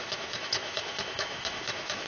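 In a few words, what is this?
dog panting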